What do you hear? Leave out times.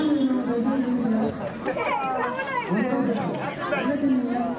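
Chatter: several voices talking and calling out over one another, with no single speaker standing out.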